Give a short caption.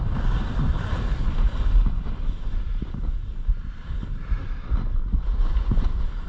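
Wind rushing over the microphone on a fast ski descent, a heavy low buffeting.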